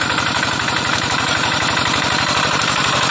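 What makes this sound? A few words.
hand tractor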